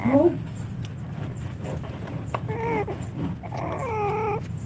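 Puppy whimpering: a short rising whine at the start, then two more whines about three and four seconds in, the last one the longest.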